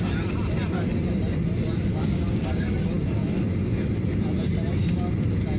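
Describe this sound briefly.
Steady jet-engine and airflow noise inside an airliner cabin on final approach, a deep, even noise that holds without a break as the plane comes down to the runway.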